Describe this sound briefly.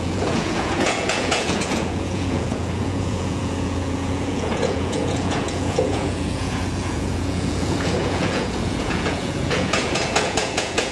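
JCB 220LC tracked excavator running steadily and travelling on its steel crawler tracks, with rattling clanks from the track links coming in several bursts.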